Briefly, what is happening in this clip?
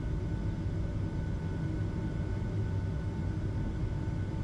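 Cabin noise inside a Boeing 757 taxiing in after landing: the jet engines near idle, a steady low rumble with a few steady whining tones on top.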